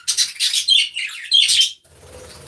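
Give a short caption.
A flock of budgerigars chirping and chattering in quick, short high calls.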